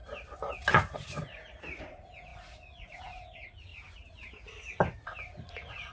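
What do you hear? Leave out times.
Domestic chickens clucking and chirping: a quick, continuous run of short falling chirps.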